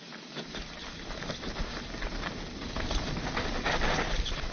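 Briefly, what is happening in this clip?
Wind buffeting an action camera's microphone while a hardtail mountain bike rolls down a dirt trail, with a rattle of clicks and knocks from the bike over the rough ground.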